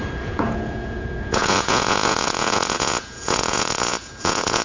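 MIG welding arc crackling on steel in three short runs with brief breaks, starting about one and a half seconds in.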